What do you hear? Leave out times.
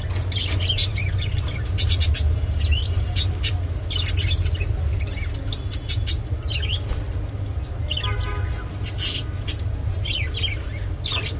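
Budgerigars chirping and twittering in short, scattered calls over a steady low hum.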